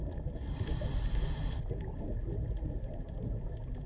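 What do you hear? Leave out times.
Underwater camera audio of a scuba diver breathing through a regulator: a steady low rumble of water and bubbles.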